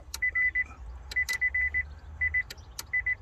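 Rapid high-pitched warning beeps from a 2014 Nissan Leaf, coming in short irregular bursts that cut in and out, mixed with sharp clicks, as the body control module's connector is flexed on its board. The beeping switching on and off with the touch points to a poor connection where that connector meets the circuit board.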